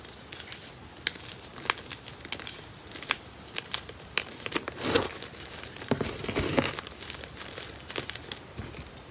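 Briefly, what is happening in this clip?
Hands crumbling and crushing pieces of gym chalk (magnesium carbonate) among loose broken chalk.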